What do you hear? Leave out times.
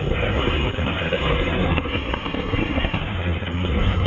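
Racing kart engine heard from onboard, running hard at high revs.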